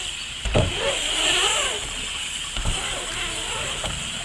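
BMX bike riding a wooden mini ramp: tyres rolling on the plywood with two dull thumps about two seconds apart as the bike comes down the ramp. Faint voices in the background.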